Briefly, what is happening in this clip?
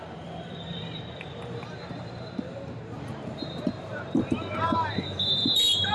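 Referee whistles sound again and again across a busy wrestling hall, over shouting from coaches and the crowd.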